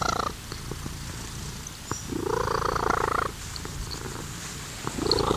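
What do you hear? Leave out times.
Domestic cat purring loudly while being stroked.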